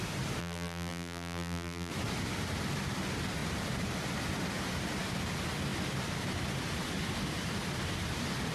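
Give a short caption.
Waterfall plunging into its plunge pool at close range: a loud, steady rush of falling and churning water, heaviest in the low end.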